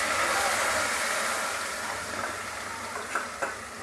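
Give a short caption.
Chopped onions spooned into hot mustard oil with cumin, sizzling.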